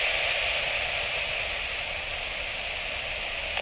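Steady hiss of static from an airband radio receiver, with no one transmitting: the open channel between air traffic control calls.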